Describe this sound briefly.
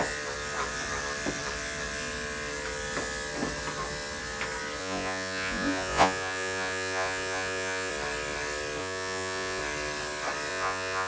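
Corded electric dog grooming clipper with a #10 blade buzzing steadily as it shaves down a cocker spaniel's coat. A few brief sharp noises stand out above the buzz.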